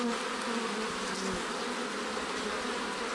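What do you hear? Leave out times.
Honeybees buzzing steadily around an open hive.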